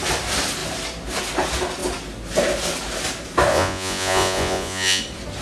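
Someone rummaging out of frame: scattered light knocks and rustles, with a brief high squeak about four and a half seconds in, over a low steady hum.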